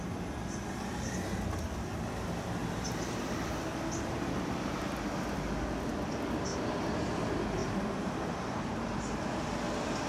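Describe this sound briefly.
Steady road traffic, with cars and lorries passing on a wet road.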